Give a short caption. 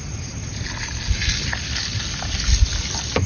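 Rice being washed by hand in a pot: water swishing and splashing, with scattered knocks and clinks of the pot, over a low steady rumble.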